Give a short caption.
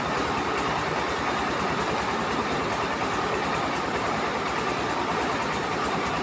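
Mobile rice mill running steadily: an engine with a large flywheel belt-driving the rice huller and polisher, giving a loud, even machine noise with a fast, regular engine beat under it.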